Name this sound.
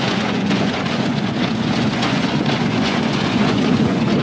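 rain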